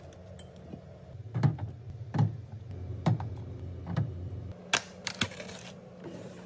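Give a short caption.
A run of small clicks, taps and clinks as glass jars, lids and treats are handled and set down on a wooden tray and countertop.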